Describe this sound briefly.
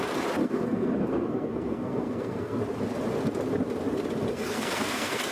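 Heavy steady rain falling on a deck and pavement during a thunderstorm.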